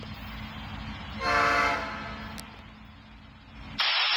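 An approaching Canadian National diesel locomotive sounds one short blast on its air horn about one and a half seconds in, over the low rumble of the oncoming train. Near the end, a crackly burst of railroad radio voice traffic from a scanner cuts in.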